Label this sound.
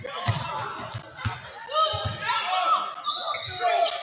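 scoreboard horn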